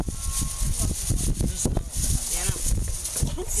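Indistinct voices of people nearby over a steady low rumbling noise on the microphone, with a few short knocks.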